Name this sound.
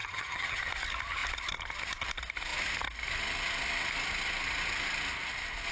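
kart engine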